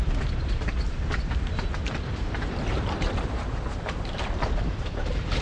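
Strong gusting wind buffeting the microphone on an open boat on choppy water: a loud, steady low rumble with many short gusty flutters over it.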